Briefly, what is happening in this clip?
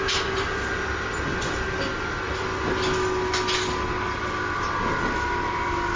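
Interior running sound of a JR East 719 series electric train: a steady low rumble with a faint wavering motor hum, and a few sharp clicks scattered through it.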